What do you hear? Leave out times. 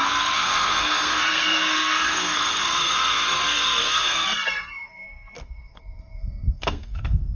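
DeWalt cordless circular saw cutting along the edge of a rough-sawn wooden siding board. A few light knocks come first.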